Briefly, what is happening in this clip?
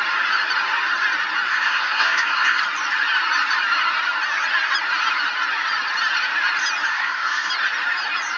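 A large flock of birds calling continuously, many voices overlapping in a steady din with no pauses.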